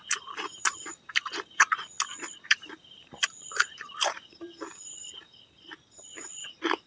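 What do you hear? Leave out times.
Close-miked chewing and lip-smacking of rice and fried fish eaten by hand, a quick irregular run of wet mouth clicks.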